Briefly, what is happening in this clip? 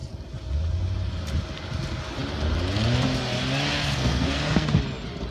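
An SUV engine revs hard.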